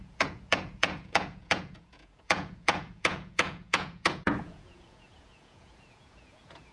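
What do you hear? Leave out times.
Hammer nailing wooden boards.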